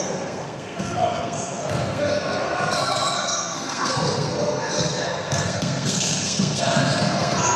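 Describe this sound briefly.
Live basketball game sound in a large hall: the ball bouncing on the hardwood court, sneakers squeaking and players calling out.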